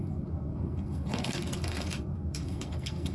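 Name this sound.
card pack wrapper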